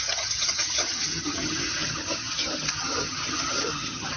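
Chopped onions and green chillies sizzling in hot oil in a metal pan, a steady hiss with a few faint ticks.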